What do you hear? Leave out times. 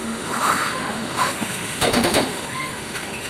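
Wooden spatula stirring and scraping egg bhurji around a metal kadai over a light sizzle.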